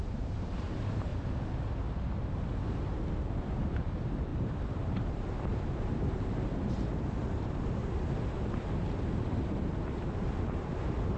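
Steady wind rush over a camera mounted on the outside of a moving car, mixed with the low rumble of tyres and road noise on wet, snowy streets.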